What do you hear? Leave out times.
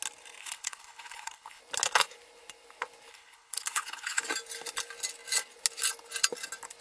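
Handling noise from an Eico 1064 power supply's sheet-metal case and cord.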